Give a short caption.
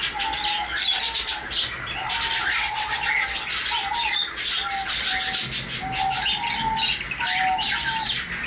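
Sun conure pair chirping and chattering nonstop during mating, with a steady run of short repeated notes beneath rapid high chirps.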